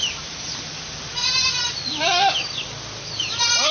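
Goat bleating: three calls, the second and third wavering in pitch and the loudest, the last just before the end. Small birds chirp faintly throughout.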